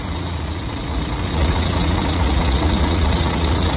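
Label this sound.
bus engine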